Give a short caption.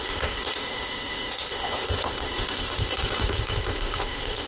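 Typing on a computer keyboard: a run of irregular keystrokes, some in quick clusters.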